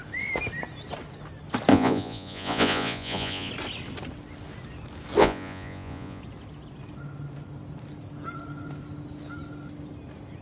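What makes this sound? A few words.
birds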